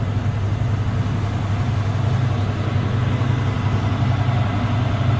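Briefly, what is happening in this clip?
Large mining excavator's engine and cooling fans running steadily.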